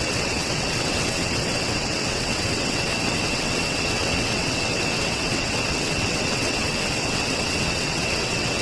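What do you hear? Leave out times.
Jet turbine running steadily: a high-pitched whine over a broad hiss.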